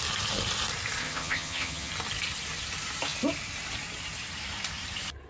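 Thick pork steak sizzling in hot oil in a frying pan, a steady frying hiss, just after the raw meat has gone in. The sizzle cuts off suddenly near the end.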